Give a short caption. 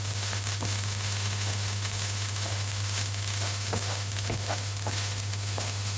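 Rice frying in oil in a non-stick frying pan, a steady sizzle.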